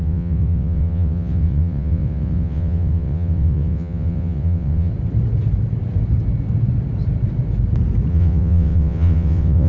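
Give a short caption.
Steady low roar of engines and airflow inside an airliner cabin on final approach.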